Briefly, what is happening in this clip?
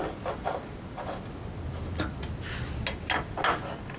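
Irregular sharp metallic clicks and taps of a hex key and M6 screws against the extruded metal profiles at the corner of a projection-screen frame as the corner screws are fitted and tightened by hand.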